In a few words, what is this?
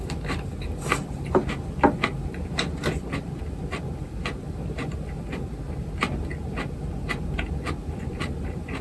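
bowl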